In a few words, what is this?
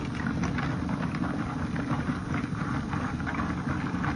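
rock tumbler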